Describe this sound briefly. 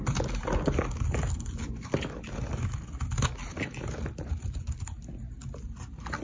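A pink Roxy rose bar soap being shaved with a metal blade: crisp scraping and crackling as flakes and curls break off.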